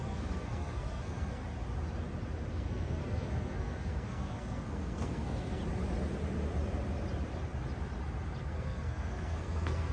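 Steady low rumble of a vehicle engine running, with no change in pitch.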